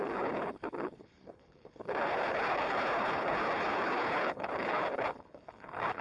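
Wind buffeting the microphone of a 360 camera on a moving electric unicycle, coming in gusts, with one long, strong rush through the middle.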